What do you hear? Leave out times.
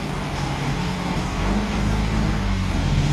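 JCB 3DX backhoe loader's diesel engine running loudly close by, its revs rising and falling several times as the front loader bucket lifts and tips a load of sand into a tipper truck.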